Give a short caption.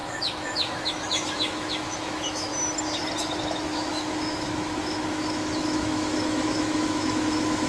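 Canadian Pacific diesel locomotives approaching, a steady engine hum growing slowly louder.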